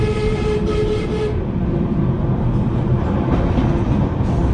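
Passenger train running out of a station, heard from inside the carriage as it gathers speed, with a steady rumble and wheel noise. A steady pitched tone sounds for about a second and a half at the start.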